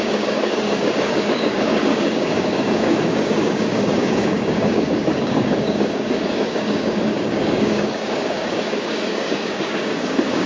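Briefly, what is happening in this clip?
Freight train passing on the rails.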